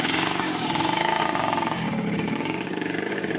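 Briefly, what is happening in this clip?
Motorcycle engine running close by.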